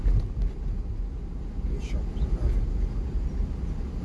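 Inside a moving car's cabin: the steady low rumble of engine and tyres on the road.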